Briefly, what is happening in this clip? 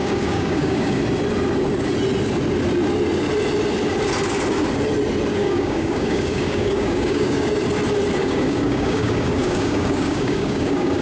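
Double-stack intermodal freight train's container well cars rolling past: a loud, steady rumble of steel wheels on rail.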